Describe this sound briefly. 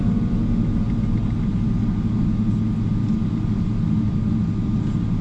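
Cabin noise of a Boeing 777 taxiing, heard from inside the passenger cabin: a steady low rumble with a faint steady whine above it.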